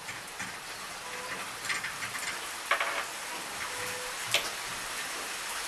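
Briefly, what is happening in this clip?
A few light metal clicks and taps as a nut is taken off the threaded shaft of a homemade hand-cranked fishing line winder, a bolt is set down and a spool is slid onto the shaft, over a steady hiss.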